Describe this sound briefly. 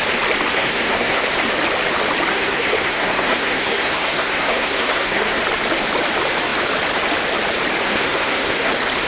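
Shallow forest stream rushing steadily over smooth rock slabs into a pool at a small waterfall.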